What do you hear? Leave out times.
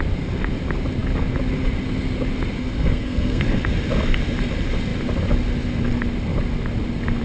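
Footsteps on a sandy path with a low rumble of wind and movement on the camera's microphone, and faint scattered ticks.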